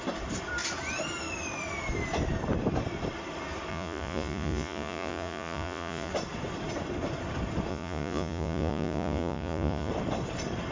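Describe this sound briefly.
Volks Electric Railway car running along the track, heard from an open-sided car: a steady rumble and clatter of wheels on rail.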